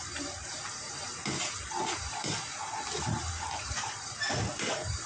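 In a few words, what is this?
ladle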